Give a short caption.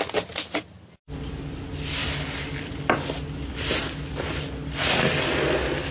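Hands squeezing and kneading slime, giving a run of small crackling pops and sticky squelches that start faint and grow denser.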